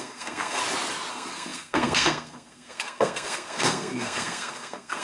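Cardboard box and molded pulp packing scraping and rustling as they are slid and lifted out of a shipping box, with a few sharp knocks, the loudest about two seconds in.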